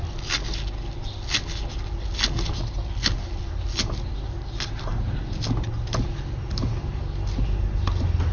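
Kitchen knife chopping fresh coriander and spring onion on a round wooden chopping block: sharp knocks of the blade on the wood about once a second, over a low steady hum.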